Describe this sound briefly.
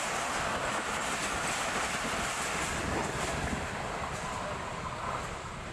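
GE diesel locomotive passing through at high speed.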